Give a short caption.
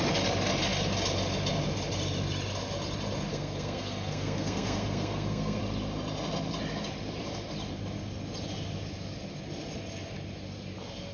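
A motor vehicle's engine running steadily close by.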